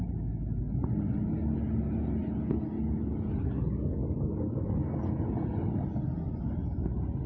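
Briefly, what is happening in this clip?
Kobelco hydraulic crawler excavator's diesel engine running steadily as the machine travels along on its tracks.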